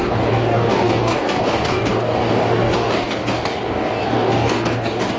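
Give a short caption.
Narrow-gauge BDŽ Class 75 Henschel diesel locomotive passing with a steady low engine hum.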